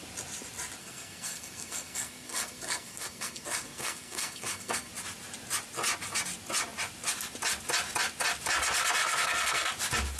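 Brush pen scratching and rubbing on paper in many quick short strokes, filling an area in solid black ink; faint at first, growing louder and denser about seven and a half seconds in.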